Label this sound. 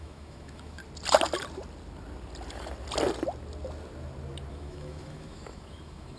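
fish splash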